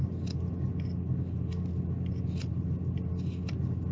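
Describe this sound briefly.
Carving knife paring thin shavings from a basswood ball: a run of short, crisp, irregular cutting ticks. A steady low hum sits underneath.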